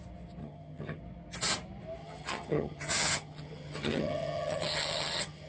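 MIG welder tacking 1/4-inch steel plate: a few brief hissing bursts, then one steady, louder burst of under a second near the end that stops abruptly.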